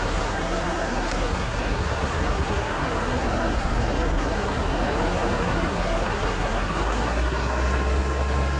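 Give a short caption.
Shallow creek water running steadily over rocks and a small riffle.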